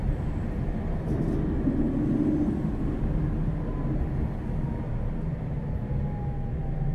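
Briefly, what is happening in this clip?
Tram running on its rails, heard from the driver's cab.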